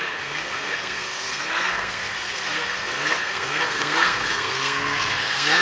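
Snowmobile engine running across snow, its pitch rising and falling over and over. It grows louder and higher about five and a half seconds in as the sled comes closer.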